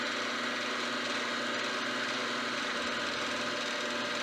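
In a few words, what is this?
milling machine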